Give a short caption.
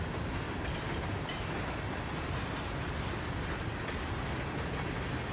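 Freight cars of a long mixed freight train rolling past: a steady rumble of steel wheels on rail, with the clickety-clack of wheels crossing rail joints.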